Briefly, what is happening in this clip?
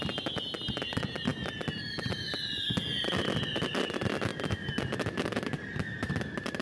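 Fireworks display: rapid bangs and crackling.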